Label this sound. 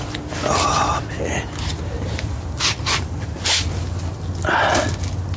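breathing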